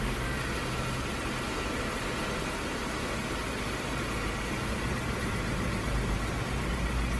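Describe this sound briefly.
Suzuki four-cylinder engine idling steadily, misfiring and shaking: the mechanic puts the misfire down to a dead or dying ignition coil.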